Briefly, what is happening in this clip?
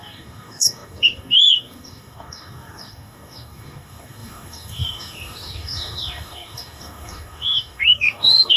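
Oriental magpie-robin singing: several loud bursts of clear, rising and falling whistled notes with pauses between them.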